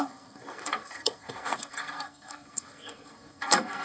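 Scattered small clicks, taps and rustles of hands handling things at the lathe, with a sharp click at the start and a louder knock about three and a half seconds in.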